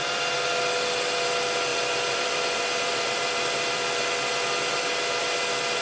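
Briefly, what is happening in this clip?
A Precision Matthews PM-1440GT lathe with a VFD-driven motor spins up in its H3 gear range.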